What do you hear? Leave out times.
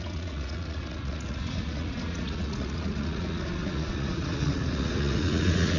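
Steady rush of distant city traffic.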